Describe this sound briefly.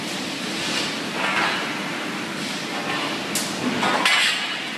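Steel tubes clanking against each other and the steel transfer tables of an Abbey Etna tube mill's run-out line, over the steady din of the running mill. The clanks come several times.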